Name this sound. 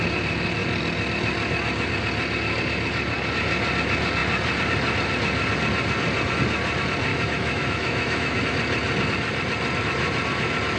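car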